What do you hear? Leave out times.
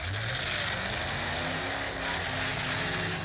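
Demolition derby car engines revving loudly through open exhaust stacks, the pitch rising and falling again and again over dense background noise.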